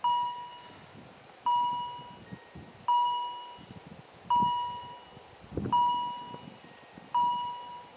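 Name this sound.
crossing bell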